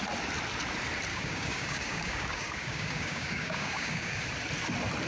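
Water lapping and sloshing with wind on the microphone, and a few faint light knocks.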